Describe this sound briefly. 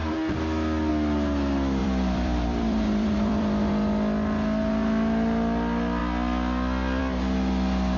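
BMW S1000RR superbike's inline-four engine running on a chassis dyno, its revs climbing and falling several times as the throttle is opened and eased, with a steady low drone underneath.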